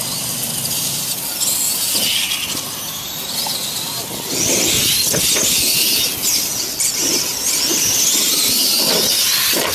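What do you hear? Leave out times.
Clod Buster RC monster trucks' electric motors and gear drives whining, the high pitch rising and falling as they speed up and slow down, with a few knocks along the way.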